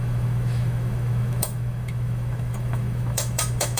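Steady low electrical hum from the powered-up CRT tester box, with a single sharp click about one and a half seconds in and a quick run of sharp clicks near the end.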